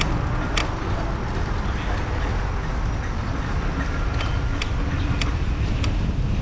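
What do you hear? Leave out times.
Bicycle riding over paving, heard from a GoPro mounted on it: a steady low rumble of tyres and wind on the microphone, with frequent short clicks and rattles from the bike.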